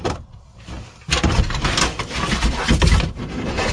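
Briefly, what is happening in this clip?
Molded felt trunk carpet being pulled up and out of a car's trunk: rustling and scraping against the metal body in two long bouts.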